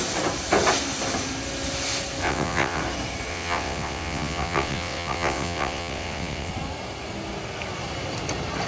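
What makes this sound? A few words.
heavy machinery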